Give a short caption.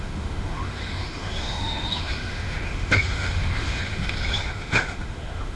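Distant Traxxas radio-controlled truck, its motor whining up in pitch as it accelerates toward a jump.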